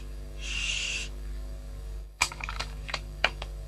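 Small spray bottle of cologne hissing: a spray burst that ends just after the start, then another lasting under a second about half a second later. Then comes a sharp click and a few lighter clicks as the bottle is handled and set down on a hard surface. A steady low hum runs underneath.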